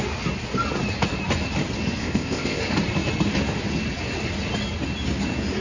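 Covered hopper cars of a freight train rolling past close by: a steady low rumble of steel wheels on rail, with sharp clicks every second or so as wheels pass over rail joints and a faint thin high whine.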